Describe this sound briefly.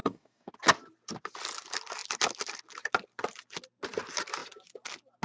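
Foil wrappers of hockey card packs crinkling and tearing as they are ripped open by hand, with the packs and cardboard box handled in quick, irregular rustles and light taps.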